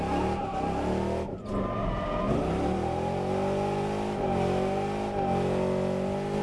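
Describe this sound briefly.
Drift car's engine revving high and dropping away again and again through a run of drifts, with tyres squealing as the car slides sideways.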